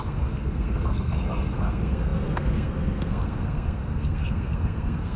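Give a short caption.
Distant players' voices calling across an open ball field over a steady low rumble.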